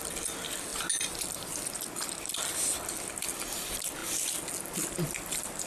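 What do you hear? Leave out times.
People chewing and biting into fried snacks, jalebi and banana fritters, with irregular crisp crunches and clicks all the way through.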